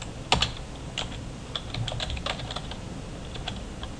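Computer keyboard being typed on: a string of irregular, separate keystroke clicks as a word is entered, over a steady low background noise.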